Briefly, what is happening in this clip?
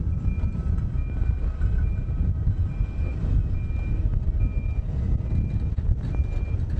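A railcar mover towing a retired Budd R32 subway car over street track: a steady low rumble of the mover's engine and the rolling car.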